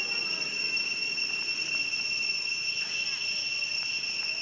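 Steady, high-pitched drone of tropical forest insects.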